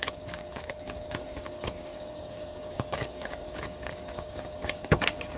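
Tarot cards being handled on a table: a run of irregular light clicks and taps, a couple of them louder, over a faint steady hum.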